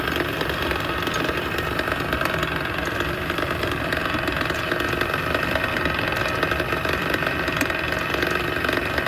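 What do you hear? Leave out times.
Battery-driven mechanism in the base of a Form S kinetic sculpture running with a steady mechanical whir and rattle as it swings the metal rods.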